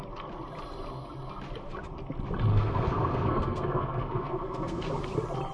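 Underwater bubbling and crackle from scuba divers' regulator exhaust, exhaled air bubbling up in a low rush. The bubbling swells louder about two and a half seconds in.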